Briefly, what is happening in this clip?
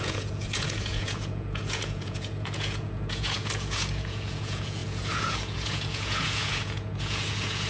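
Sheet of baking paper crinkling and rustling in irregular crackles as it is peeled slowly off a sheet of puff pastry that is sticking to it.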